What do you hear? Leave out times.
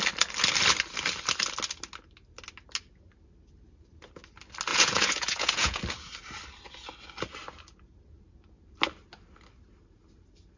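Plastic food packaging crinkling as it is torn open, with a few clicks.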